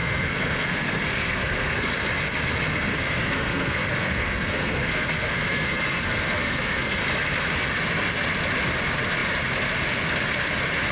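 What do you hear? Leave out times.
Combine harvesters cutting rapeseed, their engines and threshing machinery running steadily with a constant high whine over a low rumble.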